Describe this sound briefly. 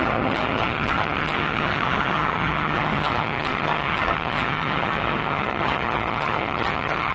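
Diesel locomotive running up and past with a passenger train.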